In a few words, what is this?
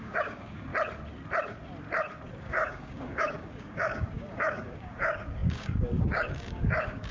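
dog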